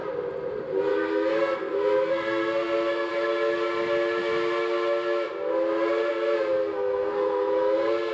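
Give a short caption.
Steam chime whistle of a geared Shay steam locomotive, several notes sounding together as one chord. It blows a long series of blasts, some long and some short, with brief breaks between them.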